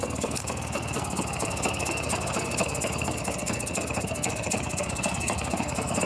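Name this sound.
motorcycle engine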